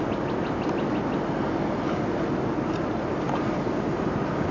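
Steady rushing wind and vehicle noise with a low hum, heard from inside a vehicle.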